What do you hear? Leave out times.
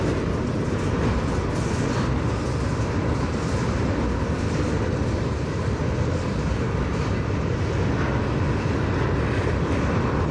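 Freight train of covered hopper cars rolling past with a steady rumble, the wheels clacking repeatedly over the rail joints.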